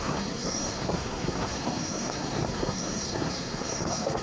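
Pot of prawn and fish soup at a rolling boil: a steady rushing bubbling with scattered small pops. A high insect chirp repeats about once a second behind it.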